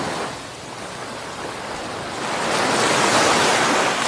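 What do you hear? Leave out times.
Sea surf breaking on a sandy beach.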